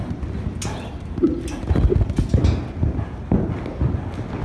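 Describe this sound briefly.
Horse's hooves thudding on a sand arena floor as it canters and bucks, in irregular beats.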